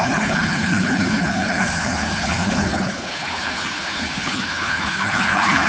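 Jet engines of a Boeing 737 airliner on the ground, a steady rushing noise, mixed with wind buffeting the microphone.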